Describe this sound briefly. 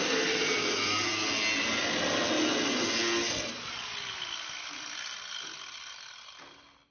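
Handheld angle grinder cutting through the sheet-steel ends of a pickup bed, a steady loud grind.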